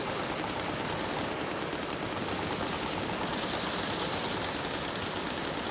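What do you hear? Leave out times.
Massed automatic fire from many machine guns firing at once along a firing line, a dense, unbroken din of overlapping shots.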